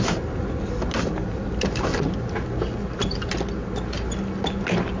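Scattered sharp clicks and knocks, about six of them, over a steady low hum; the loudest comes a little past two seconds in, and two follow close together near the end.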